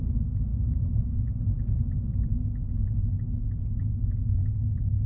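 Inside the cabin of a 2012 Mini Cooper S (R56) on the move: a steady low rumble of engine and road noise. From about a second in there is a light, evenly spaced ticking, about three a second.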